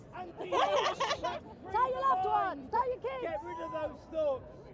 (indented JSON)
{
  "title": "Oxford Circus Underground Station, Oxford St, Soho, London, UK - Extinction Rebellion: end of poem declaimed by the green man",
  "date": "2019-04-12 18:57:00",
  "description": "Lots of colourful people and performances took place as the extinction rebels block off Oxford Circus for their climate justice fashion show.",
  "latitude": "51.52",
  "longitude": "-0.14",
  "altitude": "28",
  "timezone": "Europe/London"
}